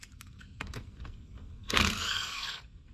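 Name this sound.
impact wrench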